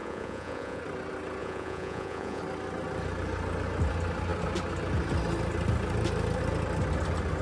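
Tractor's diesel engine running as the tractor drives along, heard from the driver's seat, with its low rumble growing louder a little over two and a half seconds in.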